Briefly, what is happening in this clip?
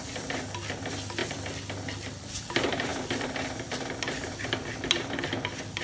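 Wooden spatula stirring and scraping a thick onion-tomato masala around a hot pan, in irregular strokes over a light sizzle as the masala fries.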